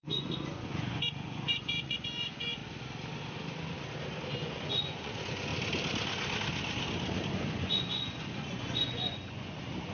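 Busy road traffic at a crowded crossing: a steady run of engines and street noise with repeated short high-pitched horn beeps, a quick cluster of them between about a half and two and a half seconds in and single toots later on. There is a brief dropout at the very start.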